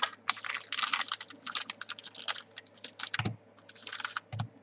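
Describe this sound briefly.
Trading cards being handled and flicked through by hand: quick runs of light clicks and rustles, with a few soft thumps.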